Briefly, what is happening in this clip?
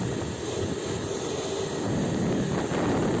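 Politun handheld hair dryer blowing steadily, a loud rush of air.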